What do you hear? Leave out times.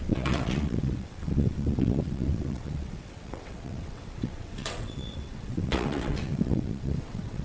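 A metal sliding garage gate being pushed open, rumbling along its track with several sharp metallic clanks.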